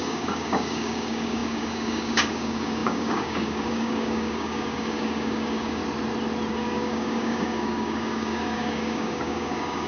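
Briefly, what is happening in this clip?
Diesel engines of a Hyundai 210LC crawler excavator and a Volvo articulated dump truck running steadily as the excavator digs sand and loads the truck, with a few sharp knocks.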